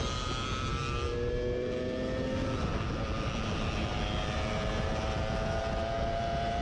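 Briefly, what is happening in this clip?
Yamaha F1ZR two-stroke underbone motorcycle engine accelerating hard through the gears on road-race gear ratios. The pitch climbs steadily in each gear.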